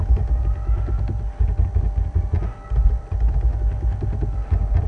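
Rapid keystrokes on a computer keyboard, a quick run of dull clicks, with a faint steady hum underneath.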